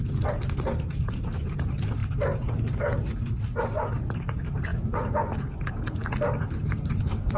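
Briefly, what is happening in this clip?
Cat eating wet food from a bowl, with a steady low rumbling from the cat throughout.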